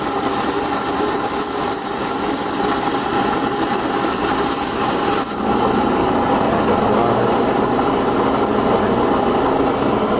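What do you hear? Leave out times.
Inland coral bandsaw running steadily, its blade grinding through the skeleton of a Fungia plate coral to cut frags.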